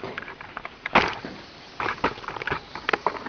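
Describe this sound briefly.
A scatter of short, irregular clicks and knocks.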